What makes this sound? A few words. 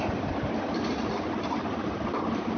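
handling noise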